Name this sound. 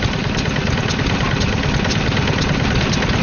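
diesel engine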